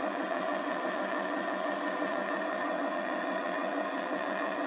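Diesel engine sound from the LGB SD40 model's DCC sound decoder, played through the model's own speaker: a steady engine note with a quick, even pulse. It sounds thin, with no deep bass.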